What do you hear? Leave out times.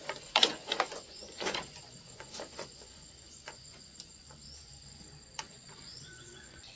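Chickens clucking and small birds chirping, with scattered knocks and steady high-pitched tones behind them.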